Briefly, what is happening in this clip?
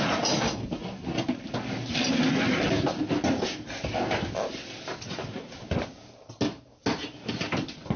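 Water splashing and draining as the descaling hoses are disconnected from a tankless water heater.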